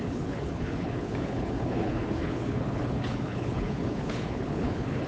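Steady low rumbling background noise of a busy airport terminal hall, with faint scattered ticks.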